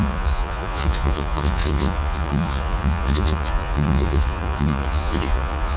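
Typing on a computer keyboard: a quick, irregular run of keystrokes.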